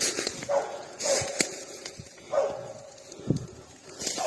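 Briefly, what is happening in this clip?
Hunting dog barking repeatedly and irregularly at a wounded wild boar it is holding at bay.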